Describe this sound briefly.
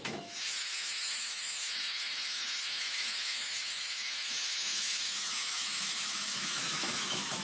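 Corded electric drill running at speed, boring a small hole through a PVC pipe with a steady whine.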